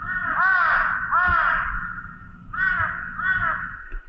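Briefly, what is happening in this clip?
A crow cawing: a run of repeated caws, a short pause.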